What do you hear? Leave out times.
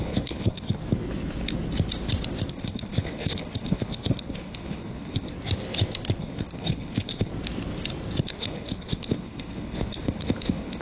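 Hairdressing scissors snipping through hair in irregular quick runs of close-miked snips, faint overall but crisp.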